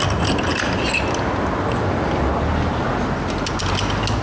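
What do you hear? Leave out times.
Scattered sharp metallic clicks and clinks of a spark plug socket and extension being worked in a plug well of a Hyundai ix35's 2.0-litre petrol engine, as an old spark plug is unscrewed. A steady low hum runs underneath.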